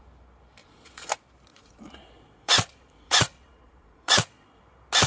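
Double Eagle M904E airsoft electric gun (AEG) firing single shots outdoors. There are five short, sharp shots at uneven intervals, the last four louder than the first.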